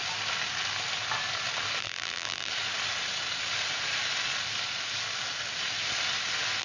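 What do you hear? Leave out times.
Freshly washed long beans (lobia) and potato pieces going into hot oil with cumin in a metal kadhai: loud sizzling starts suddenly as they hit the oil and goes on while they are stirred with a wooden spatula.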